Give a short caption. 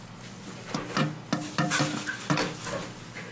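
Hard plastic toilet-cistern fittings knocking and scraping against each other and the tank as a fill valve is handled and fitted.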